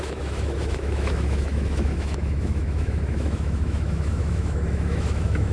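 Fire engine's diesel idling, a low steady rumble that slowly grows louder, with a short knock of the phone being handled at the start.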